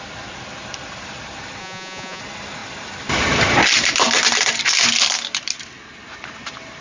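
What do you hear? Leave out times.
Plastic toy phone robots cracking and breaking as a car tyre rolls over them on concrete.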